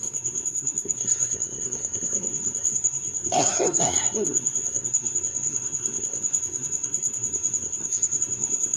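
A person coughs once or twice about three and a half seconds in, over a faint steady background with a thin high-pitched whine.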